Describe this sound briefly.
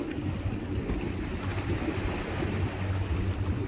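Strong wind buffeting the microphone, a steady rumbling noise, over choppy seawater washing at the shore.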